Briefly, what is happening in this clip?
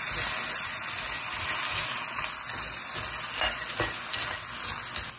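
A spatula scraping and clicking against a stainless steel pan as dried shrimp and pecans are stir-fried.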